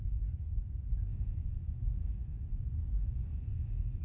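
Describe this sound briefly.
Ferry's engines and propellers rumbling steadily as the vessel manoeuvres into its berth, heard from inside the ship.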